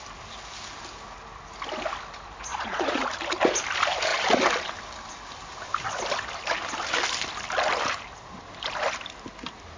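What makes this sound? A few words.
water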